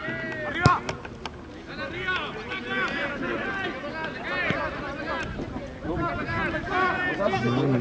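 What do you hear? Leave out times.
Several voices shouting and calling over one another across a rugby pitch.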